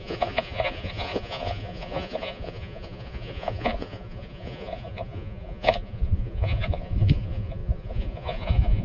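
Footsteps and rustling through dry grass and brush, with scattered crackles and a few sharp clicks; the loudest click comes about five and a half seconds in and another near the end. A low wind rumble on the microphone sets in during the second half.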